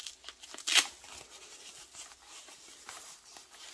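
Hands tearing open a sticker-sealed sleeve of soft foam packing wrap. There is one sharp rip about a second in, then quieter rustling and crinkling of the foam.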